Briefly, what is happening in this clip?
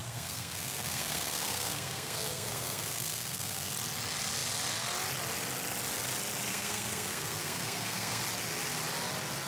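Many demolition derby cars' engines running and revving at once, loud and continuous, with pitches rising and falling as the cars accelerate, and a few sharp bangs now and then.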